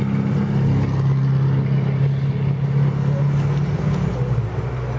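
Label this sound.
pickup truck engine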